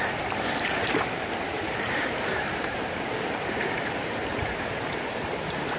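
Steady rush and lapping of river water around a small drifting boat, with a couple of light knocks about a second in.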